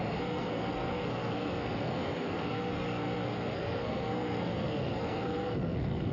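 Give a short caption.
A 360 sprint car's V8 engine at racing speed, heard from inside the cockpit.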